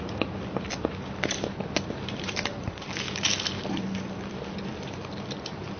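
Close-miked eating of a flaky pastry topped with crunchy sev: chewing with small crunches and crackles, and a fresh crunchy bite about three seconds in.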